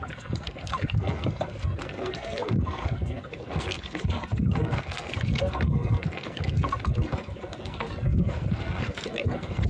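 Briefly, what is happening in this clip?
Sea water lapping and sloshing against the hull of a small boat, in uneven surges.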